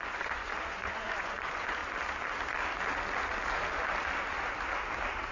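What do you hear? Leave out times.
Audience applauding.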